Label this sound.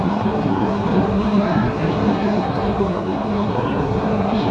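background noise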